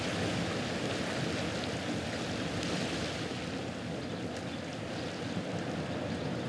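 Sea surf washing in among rocks and over a pebble shore: a steady rushing wash of water.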